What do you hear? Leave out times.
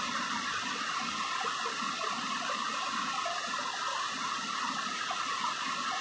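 Waterfall and forest stream rushing steadily, a continuous hiss of falling and running water.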